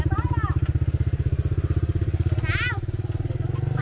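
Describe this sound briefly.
Kite hummer, a taut vibrating strip on the kite's bow, buzzing in a strong wind.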